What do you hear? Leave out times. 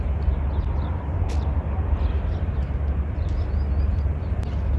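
Outdoor ambience: a steady low rumble under an even background hiss, with a few faint, short, high bird chirps.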